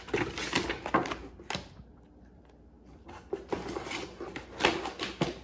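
Tissue paper and packaging rustling and crinkling as they are handled inside a cardboard box, in irregular bursts, with a pause about one and a half seconds in.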